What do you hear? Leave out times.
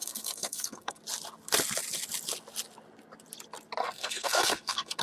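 Plastic shrink wrap crinkling and tearing as it is stripped off a Topps Strata trading card box, with irregular cardboard scrapes and knocks as the box is handled and tipped open.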